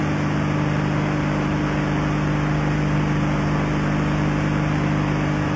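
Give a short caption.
Steady electrical hum on several stacked pitches under an even hiss, the background noise of an old videotape recording; no other sound stands out.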